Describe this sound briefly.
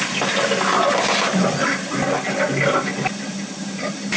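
Dirty hydronic boiler water running from a drain hose into a plastic bucket, draining the system after a week of chemical cleaning.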